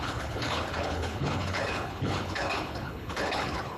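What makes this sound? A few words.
roller coaster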